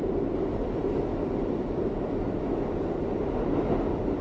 A high-quality NYC subway experience: A 1-Train arrives to the Rector Street Platform, and then the recordist transitions to the inside of the rear train car, and rides to Chambers Street Station.
*If an MTA announcement is included in this recording, rights to use the announcement portion of this audio may need to be obtained from the MTA and clearance from the individual making the announcement.